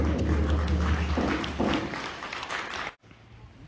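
Audience applauding, with a few voices, slowly fading, then cut off abruptly about three seconds in, leaving quiet outdoor air.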